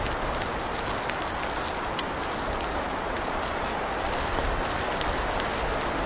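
Small campfire burning low with a few faint, scattered crackles over a steady background hiss.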